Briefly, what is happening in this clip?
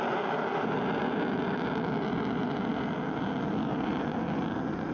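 Jet aircraft flying past overhead.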